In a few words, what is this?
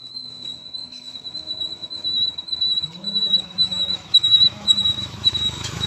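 motorcycle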